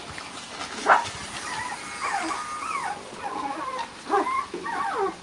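Young puppies whimpering and yipping: a sharp yelp about a second in, then a run of short, high, squeaky whines that rise and fall in pitch.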